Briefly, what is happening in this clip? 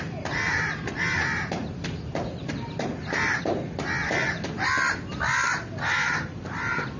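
A crow cawing repeatedly, about a dozen calls.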